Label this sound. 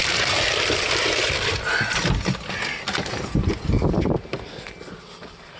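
car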